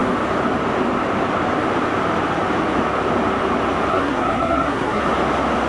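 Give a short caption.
A High Speed Train's Class 43 power car draws in and passes, its MTU diesel engine running.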